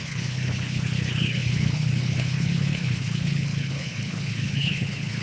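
Steady low drone of a distant engine, with a bird giving a short high chirp twice, about three and a half seconds apart.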